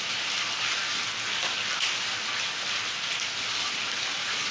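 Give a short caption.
Steady splashing hiss of water falling from the raised spa into the pool.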